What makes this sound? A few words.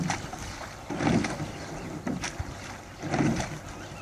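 rowing oars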